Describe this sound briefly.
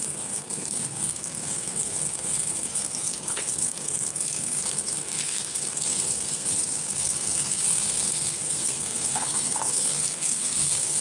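Coated surmai (kingfish) steaks sizzling in hot oil on a flat iron griddle (tawa): a steady high hiss with fine crackling spits as fresh pieces are laid into the oil.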